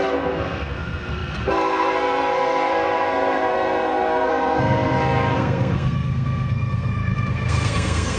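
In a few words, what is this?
train horn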